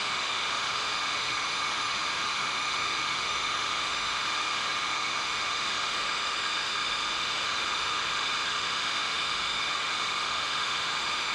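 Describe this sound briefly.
The KC-135A's Pratt & Whitney J57 turbojet engines running steadily on a ground maintenance run.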